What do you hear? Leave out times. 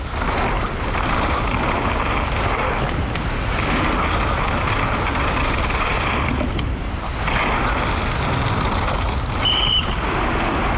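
Downhill mountain bike ridden fast down a rough dirt race track: a steady rush of wind on the camera microphone over the rattle of tyres and bike on the ground.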